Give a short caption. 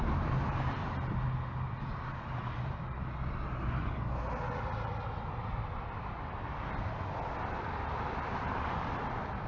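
Steady freeway traffic heard from above: a continuous hiss of tyres on concrete with cars passing in a constant stream.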